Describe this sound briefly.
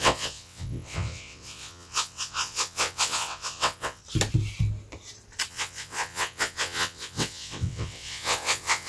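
Foam ink blending tool rubbing over paper edges in quick, faint, scratchy strokes.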